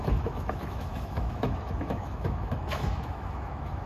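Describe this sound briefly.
Scattered, irregularly spaced knocks and taps from a man working on a damaged asphalt-shingle roof, over a steady low rumble.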